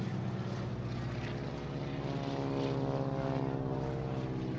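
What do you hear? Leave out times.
Two Boeing Stearman biplanes' radial engines droning as they fly past, the engine note sliding in pitch as they pass.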